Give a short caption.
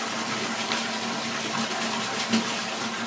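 Steady rush of falling water, as at a small waterfall.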